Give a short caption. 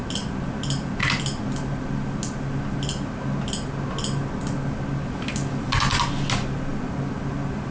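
Computer keyboard keys and mouse buttons clicking irregularly while shortcuts are entered.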